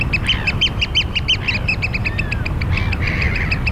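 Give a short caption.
Eurasian oystercatchers calling: a first call.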